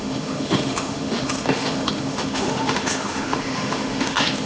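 A person chewing a mouthful of food, faintly, with small wet clicks throughout and one sharper click near the end.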